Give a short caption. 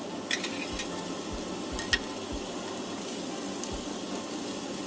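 Pieces of hairtail pan-frying in a nonstick frying pan with a steady sizzle, and a few light clicks as wooden chopsticks turn the pieces against the pan.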